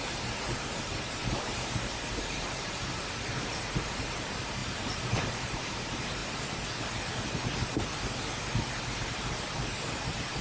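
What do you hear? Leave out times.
Steady hiss and low hum of an open microphone, with a computer mouse clicking now and then.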